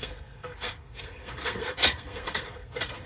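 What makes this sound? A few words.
metal rod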